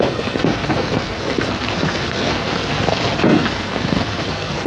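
A few footsteps about half a second apart, then a louder single thud about three and a half seconds in, over a steady hiss.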